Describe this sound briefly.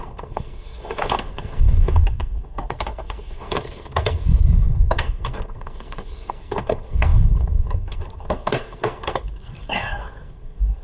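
Hands and a screwdriver working inside the opened plastic-and-metal case of an all-in-one computer: irregular clicks, taps and a few dull thumps as parts are unscrewed, handled and lifted.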